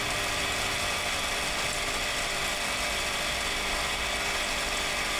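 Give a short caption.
Homemade siphon's 12 V mini water pump running with a steady hum as it draws water through the hose.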